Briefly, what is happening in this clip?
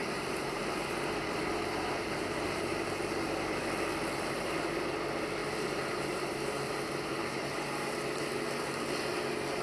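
Universal DTC 445 tractor's four-cylinder diesel engine running steadily as it mows grass with a side-mounted mower.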